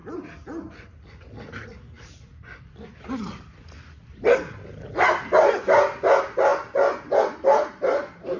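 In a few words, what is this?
dog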